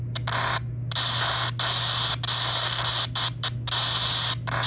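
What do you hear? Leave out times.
Radio static hissing from a phone's speaker, from an RTL-SDR receiver running in the SDRoid app as it is tuned through the 462–465 MHz UHF range, over a steady low hum.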